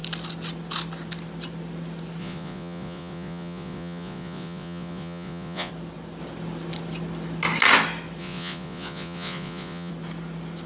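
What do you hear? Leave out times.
Small paper and card kit pieces being handled, with faint rustles and light taps over a steady low hum.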